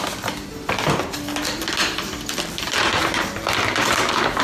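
Small beauty-product packaging being handled by hand: a run of sharp clicks and taps, with denser rustling from about three seconds in.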